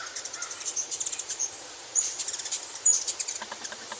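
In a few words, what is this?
hummingbird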